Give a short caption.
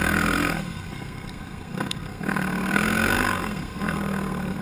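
Yamaha YFZ450 quad's single-cylinder four-stroke engine running under way, held steady for long stretches and revved up several times.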